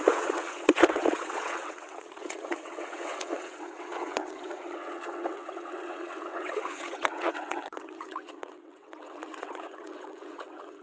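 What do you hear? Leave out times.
Water splashing and sloshing with many sharp knocks and clicks scattered through, over a faint steady low hum.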